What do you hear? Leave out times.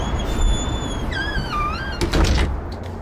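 A front door swinging shut: a click, its hinges squeaking in drawn-out, wavering tones.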